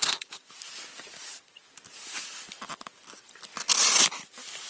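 Knife blade of a folding multitool slicing through the packing tape along a cardboard box's edge: a run of short scratchy cuts and scrapes, the loudest a rasping stroke about four seconds in.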